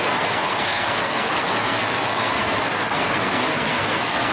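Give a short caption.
Heavy thunderstorm rain falling steadily: an even hiss of rain, with now and then a sharper tick of a single drop.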